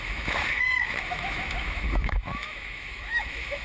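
Water rushing and splashing around an inflatable raft sliding through the clear tube of the AquaDuck water coaster, with sharp splashes about half a second in and just after two seconds.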